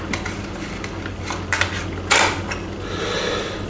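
Plastic clicks and a scrape as a PL compact fluorescent tube is worked out of the desk lamp's G23 holder, a few light clicks and one louder scrape about two and a half seconds in.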